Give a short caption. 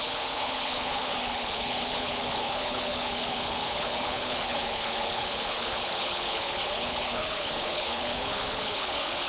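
250-size racing quadcopter's brushless motors and propellers whining, heard from the onboard camera, their pitch rising and falling as the throttle changes, over a steady rush of prop wash and wind.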